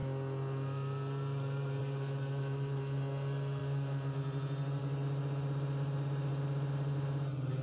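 Adly 50cc quad's engine at full throttle in first gear, held at high revs for a top-speed run, its pitch creeping slightly higher.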